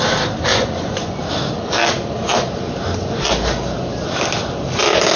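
A large kitchen knife cutting into the rind of a whole watermelon: several short, irregularly spaced cutting strokes, with a quicker run of them near the end.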